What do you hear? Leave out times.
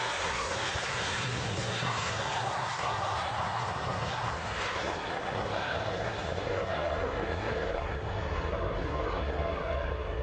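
Airbus A320-200 jet engines at takeoff power during the takeoff roll. A high fan whine rides over a rising roar.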